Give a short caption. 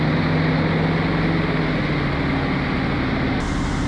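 An engine running steadily, its pitch drifting slightly up and down.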